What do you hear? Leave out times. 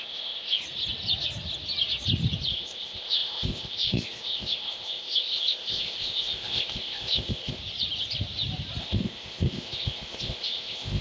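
A chorus of many small birds chirping continuously, with rapid overlapping high-pitched chirps and tweets.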